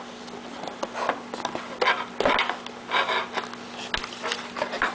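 Paper and thin cardboard rustling in short bursts, with scattered light clicks of the clear plastic case, as the inner sleeve of an iPod Touch box is opened and the instruction booklet is pulled out.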